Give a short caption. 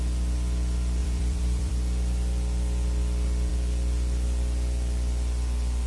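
Steady electrical mains hum with many overtones under a constant hiss. This is the background noise of a silent film's transfer, which has no sound of its own.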